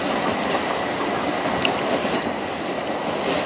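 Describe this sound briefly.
Southeastern Class 377 Electrostar electric multiple unit running away from the platform, its wheel-on-rail noise fading as it recedes.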